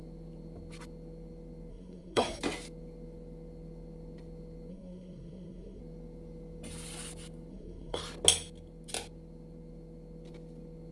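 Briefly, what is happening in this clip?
Stainless steel plates, bowls and spoons clinking and clattering in a series of short knocks and scrapes as they are handled, over a steady low mechanical hum.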